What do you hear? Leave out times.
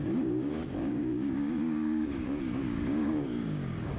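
GasGas MC 250F four-stroke single-cylinder motocross engine being ridden hard. Its pitch rises and falls repeatedly as the throttle is opened and shut.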